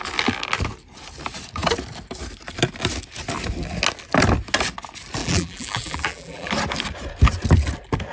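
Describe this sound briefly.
Plastic blister packaging and its printed card and wrapper being handled, crinkled and pulled apart by hand, giving irregular crackles, clicks and tearing sounds.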